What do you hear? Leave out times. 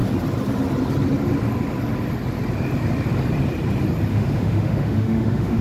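City street traffic at night.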